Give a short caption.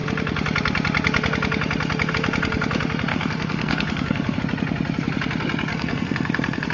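Two-wheel walking tractor's Kubota single-cylinder diesel engine running steadily with a fast, even chugging as it pulls a tiller through the mud of a flooded rice paddy.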